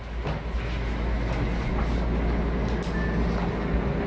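Steady low rumble with a hiss over it: room background noise from a window-type air conditioner running.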